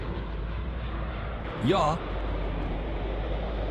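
Steady jet noise from an AV-8B Harrier's Rolls-Royce Pegasus turbofan as the aircraft flies and hovers.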